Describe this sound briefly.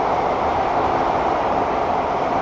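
Thomson-East Coast Line MRT train running, heard from inside the carriage.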